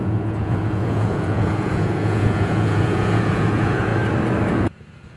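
Jeep Gladiator Mojave pickup driving fast on a sandy dirt track: the engine runs steadily under tyre and wind noise. About four and a half seconds in, the sound cuts off suddenly and only a quieter wind hiss remains.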